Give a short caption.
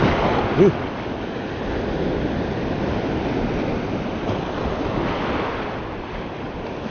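Surf breaking and washing up a beach, with wind buffeting the microphone.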